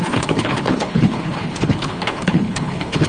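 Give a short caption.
Heavy rain from a supercell thunderstorm falling steadily, with many sharp drop hits close to the microphone.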